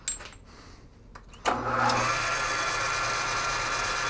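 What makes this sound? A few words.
lathe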